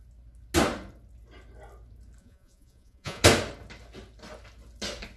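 Kitchenware knocking as it is handled: two loud sharp knocks about half a second in and two and a half seconds later, each ringing briefly, and a fainter knock near the end.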